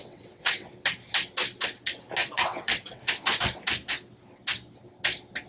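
Chalk on a blackboard: a quick, irregular run of short taps and scrapes, about three a second, as words are written.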